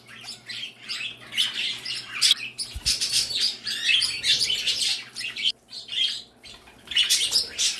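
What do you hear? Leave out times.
A room full of pet birds, small parrots such as budgies, cockatiels and parakeets along with finches, chirping and twittering all at once in a dense, overlapping chatter.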